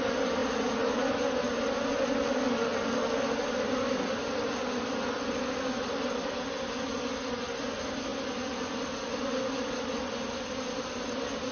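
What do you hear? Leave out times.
A honeybee swarm buzzing in a steady, dense hum as it moves into a cavity in a rock face.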